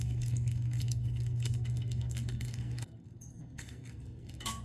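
Small metal screws and fittings clicking and clinking as they are handled and sorted by hand, with a sharper click near the end. Underneath is a steady low hum that cuts off about two and a half seconds in.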